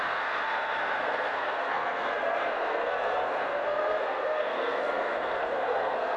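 Large audience laughing, a steady wash of many voices that holds at one level throughout.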